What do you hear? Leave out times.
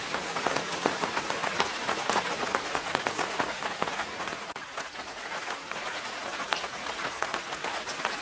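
Steady rain falling, with many small drops ticking throughout.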